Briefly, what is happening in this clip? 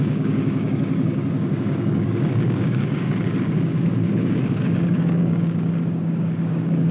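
Piston-engined propeller bombers (B-25 Mitchells, twin radial engines) droning steadily as they come in to land.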